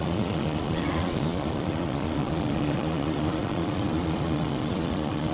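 Kai Deng K-60 X-Fighter quadcopter hovering far overhead: its motors and propellers give a steady, even hum with a single constant tone over a wash of outdoor noise.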